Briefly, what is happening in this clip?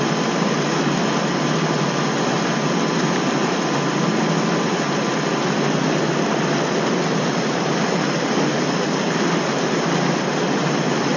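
Water gushing steadily out of concrete outfall pipes and splashing into the canal below, an even rushing noise.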